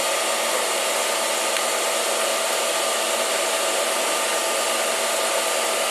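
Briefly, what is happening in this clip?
Steady blower-like drone of ventilation fans and running machinery.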